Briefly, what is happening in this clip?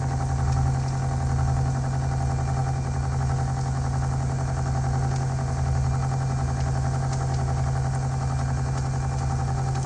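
1941 Bridgeport J-head milling machine running a face mill across a steel bar, a steady machine hum under the noise of the cut.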